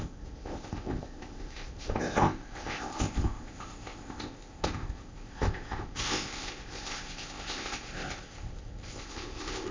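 Cardboard shoeboxes being handled and opened, with scattered knocks and thumps, the loudest about two seconds in. From about six seconds in comes a steady crinkling and rustling of tissue paper as a sneaker is unwrapped from its box.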